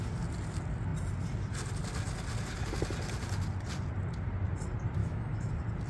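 Small 1/18-scale RC rock crawler with a brushed 370 motor driving slowly over rock: a steady low drivetrain rumble, with the tyres scraping and a few sharp clicks.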